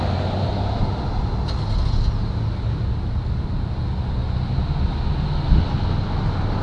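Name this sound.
back-up alarm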